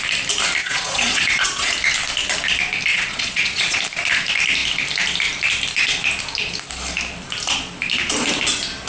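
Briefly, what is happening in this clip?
Bay leaves and dried red chillies sizzling in hot mustard oil in a kadai: a steady frying hiss full of fine crackles.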